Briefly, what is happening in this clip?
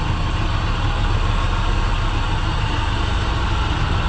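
Off-road vehicle engine running under way, with low rumble and scattered rattling.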